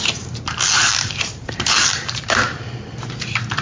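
Hand-held adhesive tape runner rolled across the back of a card-stock panel: two short raspy strokes about a second apart, with a sharp click about two and a half seconds in.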